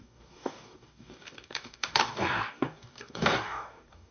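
Wooden backsplash board being pried off the drywall with a crowbar: a string of short cracks and creaks, with longer tearing scrapes about two seconds and three and a half seconds in.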